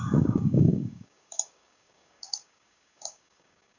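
A muffled low rumble, like a microphone being handled, over the first second, then three short, sharp computer-mouse clicks spaced a little under a second apart as someone tries to share a screen in a video call.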